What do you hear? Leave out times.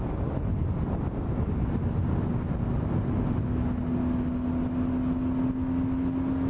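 BMW R1100RS's boxer twin engine running at road speed, with wind and road noise rushing over the microphone.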